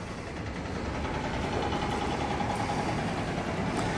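Steady low engine rumble with a faint steady hum through the middle.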